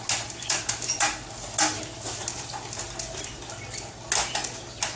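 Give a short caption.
Irregular metallic clicks and clinks from the Roma folding rollaway bed's metal frame being handled.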